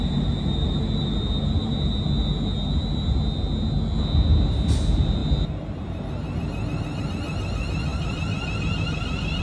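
Class 350 Desiro electric multiple units running through the station, with steady rail and running noise and a high, steady electrical whine. About halfway through, the whine stops and is replaced by several fainter whining tones that keep sliding in pitch.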